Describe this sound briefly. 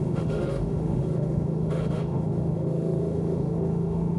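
Cruiser motorcycle engine running steadily while riding at road speed.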